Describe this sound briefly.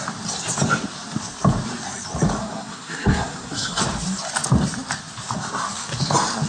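Several dull thumps and knocks from people walking on a stage and sitting down in armchairs, under faint murmured voices.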